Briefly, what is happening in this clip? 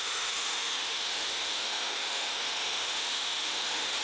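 Dyson Supersonic hair dryer running steadily while drying hair: a loud, even rush of air with a faint high steady tone above it.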